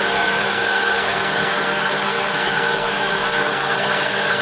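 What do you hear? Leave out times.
Subaru Baja's flat-four engine idling with the air conditioning switched on, under a loud steady fan-like whooshing and a thin steady whine, while the A/C system is being recharged with R134a refrigerant.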